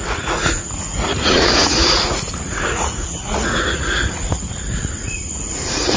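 A steady high drone of insects, with scattered footsteps and rustling through garden vegetation.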